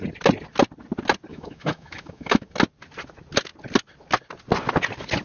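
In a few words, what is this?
drill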